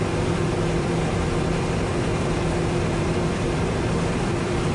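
Claas Tocano combine harvester running while it unloads grain through its unloading auger into a trailer: a loud, steady machinery drone with a constant hum.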